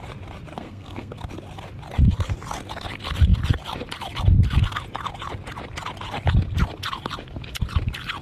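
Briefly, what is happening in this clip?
Soft freezer frost ice being bitten and chewed close to the microphone: a dense run of crisp crunches.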